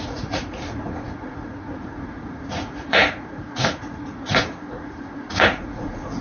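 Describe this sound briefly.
Kitchen knife cutting a peeled potato on a wooden cutting board: separate sharp knocks of the blade hitting the board, irregularly spaced.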